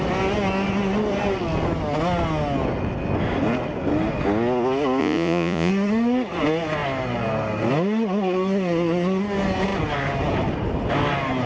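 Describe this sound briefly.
2003 Yamaha YZ125 two-stroke dirt bike engine at hard riding, heard from on the bike. Its pitch rises and falls again and again as the rider works the throttle and shifts, with some short stretches held at a steady pitch.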